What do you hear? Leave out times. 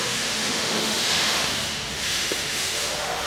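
Crankshaft, connecting rods and pistons of a bare Hyundai G4KE 2.4 engine block turned over slowly by hand, a soft hissing, swishing noise that swells a few times. Nothing knocks or scrapes: the newly fitted piston oil-cooling jets clear the connecting rods.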